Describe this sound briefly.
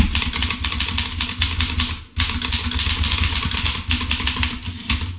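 Groma Kolibri portable manual typewriter being typed on at a fast, steady pace: a dense clatter of keystrokes broken by short pauses.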